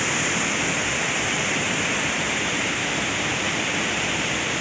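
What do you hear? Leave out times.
Waterfall pouring into a plunge pool.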